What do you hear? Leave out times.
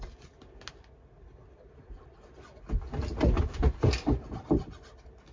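Paper being handled and glued down on a craft desk: light rubbing and scratching.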